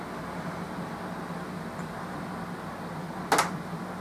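Low steady hum of room tone, with one short sharp click about three and a half seconds in.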